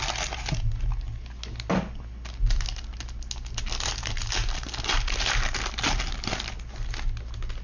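A 2021-22 Upper Deck Black Diamond hockey card pack's wrapper being torn open and crinkled by hand: a run of irregular crackles and rustles.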